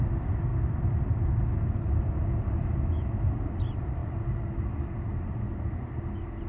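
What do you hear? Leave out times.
Twin-engine jet airliner's engines at takeoff thrust.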